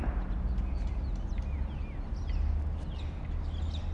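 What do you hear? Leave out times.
Many short bird calls and chirps in a garden with peafowl, over a steady low rumble.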